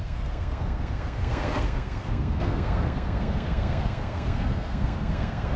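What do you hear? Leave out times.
Wind buffeting the microphone on a sailing yacht under way, over the wash of water along the hull.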